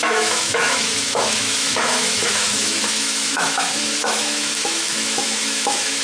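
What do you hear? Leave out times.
Chopped garlic, onion, ginger and chili sizzling in hot coconut oil in a stainless steel pan.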